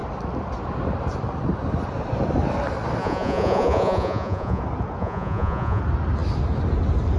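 Wind buffeting the microphone over the sound of road traffic going by, with one vehicle swelling louder and fading about three and a half seconds in.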